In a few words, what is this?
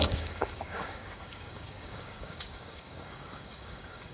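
footsteps, insects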